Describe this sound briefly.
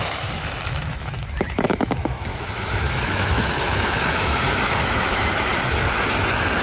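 Daytime fireworks display: ground fountains and smoke pyrotechnics giving a steady rumbling hiss.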